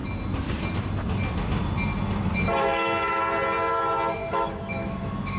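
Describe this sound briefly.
Diesel locomotive air horn.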